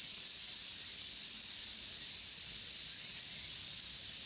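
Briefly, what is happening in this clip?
A steady, high-pitched chorus of cicadas, an even sizzling drone that holds at one level throughout.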